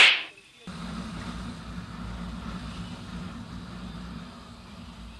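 A brief loud hissing burst, then a moment later a steady low engine rumble cuts in suddenly and runs on, the sound of a motorcycle being ridden.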